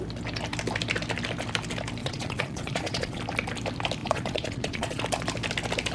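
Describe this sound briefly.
Gloved hands handling a small bottle of strawberry scent.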